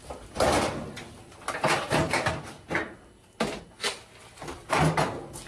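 A GE/Hotpoint clothes dryer's front panel clanking and knocking as it is lifted off its hooks and swung away from the cabinet: a string of separate knocks and clatters, several of them loud.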